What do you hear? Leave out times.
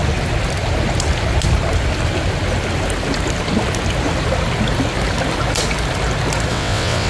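Shallow river running over stones, a steady rush of water, broken by a few short sharp snaps.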